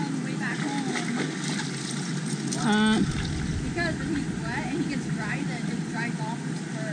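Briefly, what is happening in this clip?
Steady rush of creek water running over rocks, with small splashes.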